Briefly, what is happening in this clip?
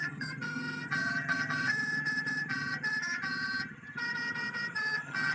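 Telolet horn on an odong-odong tourist train playing a fast multi-tone tune.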